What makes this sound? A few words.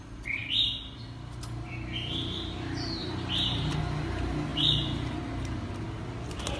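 magpie-robin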